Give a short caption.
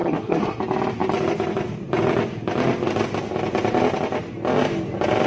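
Motorcycle engines running steadily, with the voices of a large crowd.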